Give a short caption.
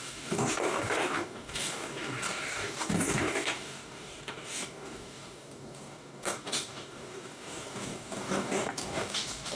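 Cardboard box being unpacked by hand.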